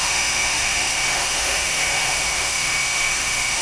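HobbyKing DragonFly coaxial micro RC helicopter in flight: a steady high-pitched whine of its small electric motors and the whir of its two counter-rotating rotors.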